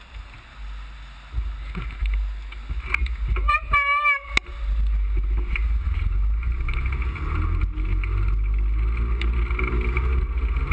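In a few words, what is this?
wind noise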